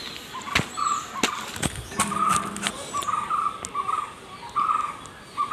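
A bird giving short, harsh calls over and over, a few each second, with several sharp clicks between them.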